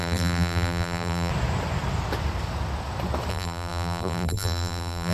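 Tools and chainsaw parts being handled during a teardown: scattered light clicks and taps, with a sharper metal clink about four and a half seconds in that rings briefly, over a low background rumble.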